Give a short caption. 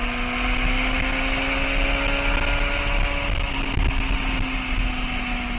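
Sport motorcycle engine heard from on board at track speed, its pitch rising and falling smoothly as the rider works the throttle through the corners, over a steady rush of wind.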